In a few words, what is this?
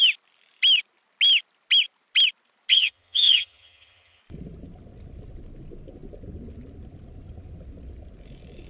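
marmot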